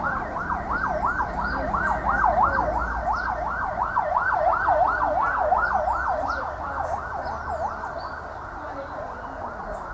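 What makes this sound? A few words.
siren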